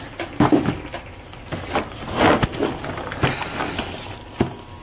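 Cardboard jigsaw puzzle boxes being handled and shifted against each other, giving a few light, irregular knocks and scrapes. The sharpest knock comes a little under a second in.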